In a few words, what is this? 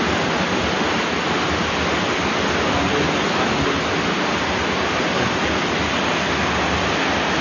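flowing water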